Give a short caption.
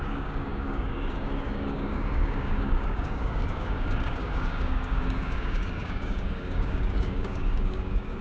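DHC-3 Turbo Otter floatplane's turboprop engine running with the propeller turning as the plane taxis on the water. A steady rumble.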